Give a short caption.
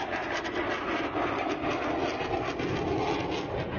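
Fighter jet's engine noise as a delta-wing jet flies past, loud and steady, slowly dropping in pitch as it goes by.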